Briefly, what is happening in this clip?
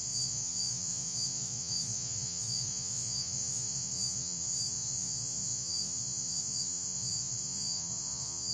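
Steady chorus of insects chirping, a continuous high-pitched trill with an even pulse running under it.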